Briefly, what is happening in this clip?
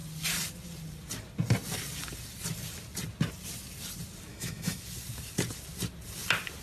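Hands pressing and stretching soft, fluffy slime, giving irregular sticky crackles and pops.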